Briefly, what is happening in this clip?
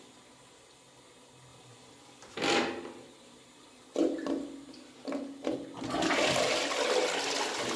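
Toilet flushing into a partly blocked bowl.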